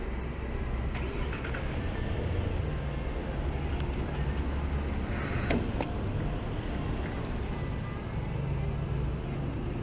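Gas pump nozzle dispensing gasoline into a motorcycle fuel tank: a steady flow with a low hum underneath and a faint click about six seconds in.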